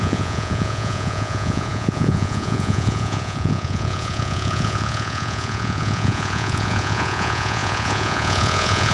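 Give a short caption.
Mahindra 475 DI tractor's four-cylinder diesel engine running steadily under load while pulling a disc harrow.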